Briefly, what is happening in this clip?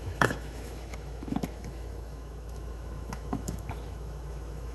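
A few light clicks and knocks of a plastic measuring cup against a bowl and canister as cornmeal is poured and scooped, over a steady low hum.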